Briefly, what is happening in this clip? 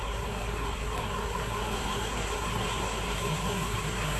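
Komatsu PC2000 mining excavator's diesel engine running under a working load over a steady low rumble, its note rising and falling several times as the machine digs and swings.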